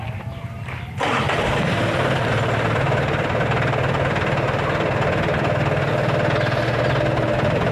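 A light dump truck's engine comes in suddenly about a second in, with a loud first burst, then keeps running steadily.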